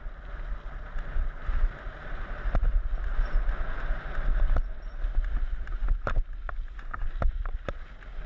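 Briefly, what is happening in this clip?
Mountain bike rolling fast over a dirt and gravel trail, heard from a helmet-mounted camera: a steady low wind rumble on the microphone.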